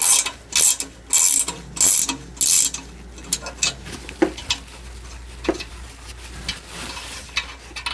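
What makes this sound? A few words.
ratchet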